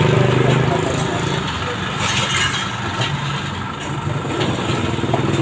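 Street ambience: a motor engine running steadily, fading out about one and a half seconds in and coming back near the end, with people talking in the background.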